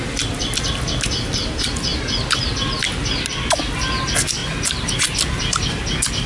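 Sharp, wet mouth clicks and lip smacks, about two a second, from eating with the fingers and licking them. Birds chirp throughout.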